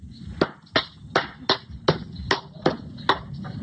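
A run of sharp chopping blows, about two a second and slightly uneven, played back from a video over the studio's speakers.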